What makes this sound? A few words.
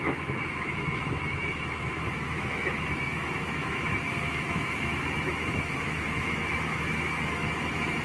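wheel loader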